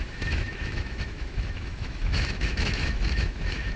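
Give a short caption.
Strong storm wind buffeting the microphone on the deck of a moored trimaran, rising and falling in gusts, with a thin steady whistle and a few sharp clicks.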